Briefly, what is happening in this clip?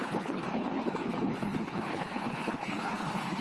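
Busy city street ambience: a steady wash of traffic noise with people talking nearby.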